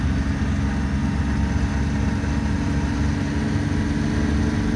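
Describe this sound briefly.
Vehicle engine running at a steady drone with tyre and road noise, heard from aboard the moving vehicle.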